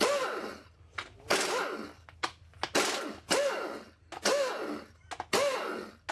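Cordless impact driver spinning out the case bolts of a Yamaha YZF-R1 engine one after another. There are about seven short rattling bursts, roughly a second apart, and in each the motor whine rises and falls.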